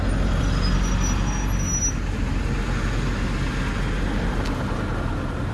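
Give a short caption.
Street noise heard from a moving bicycle.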